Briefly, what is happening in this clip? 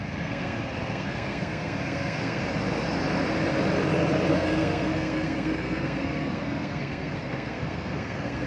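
Steady diesel engine noise from a tracked excavator working at a dump truck, mixed with passing road traffic.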